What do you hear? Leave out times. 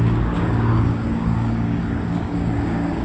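Steady low engine hum at a constant pitch, a motor running without revving.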